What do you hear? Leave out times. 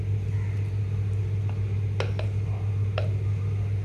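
A plastic spatula scraping thick cake batter out of a glass mixing bowl, with a few light clicks as it knocks against the bowl, over a steady low hum.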